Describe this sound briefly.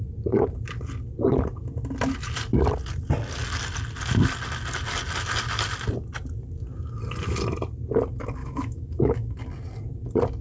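A person gulping iced green grape ade from a plastic cup.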